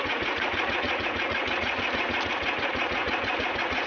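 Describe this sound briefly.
A small outrigger boat's engine running steadily with a fast, even clatter.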